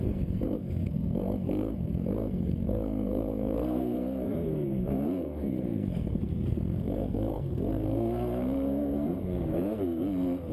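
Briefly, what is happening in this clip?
Honda motocross bike's engine heard from on board while being ridden hard around a dirt track. It revs up and drops back over and over, rising on the throttle and falling off between, with wind and track noise under it.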